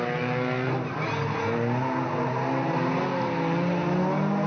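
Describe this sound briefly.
Several 1600cc autocross cars racing on a dirt track, several engines revving up and down at once, their notes constantly rising and falling and overlapping as the cars go through the bend and past.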